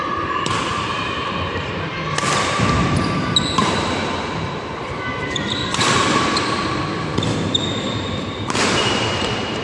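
Badminton rally: rackets striking the shuttlecock, about six sharp smacks roughly a second and a half to two seconds apart, each echoing in the large hall, with short squeaks of shoes on the court mat between the hits.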